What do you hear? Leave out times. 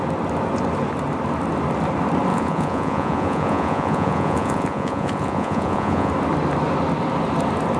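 Steady road noise inside a car cruising at highway speed: tyre noise on the road surface with wind and engine noise.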